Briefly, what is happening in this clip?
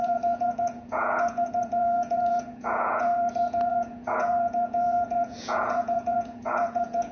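Morse code sent by hand on a 1963 Vibroplex Lightning Deluxe key worked side-to-side as a sideswiper, heard as a single beeping tone from the ham radio keyed in dots and dashes. Short bursts of receiver hiss come between the characters, over a steady low hum.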